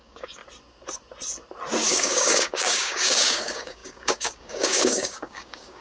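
Zipper on a fabric laptop carrying case being run in two long pulls, then rustling handling of the padded case with a few clicks and a soft knock as a laptop is slid in.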